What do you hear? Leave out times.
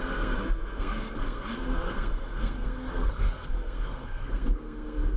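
Enduro dirt bike engine, heard close from the bike, revving up and down without a break as the rider works the throttle over rough ground.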